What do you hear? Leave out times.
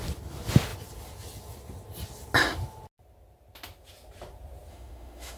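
A person's soft, breathy sigh close to the microphone, among quiet handling noises of soft clothes and a few light knocks.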